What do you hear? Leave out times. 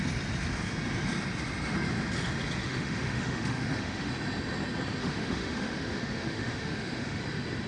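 Coal gondola cars of a freight train rolling steadily past close by: continuous rumble and clatter of steel wheels on the rails.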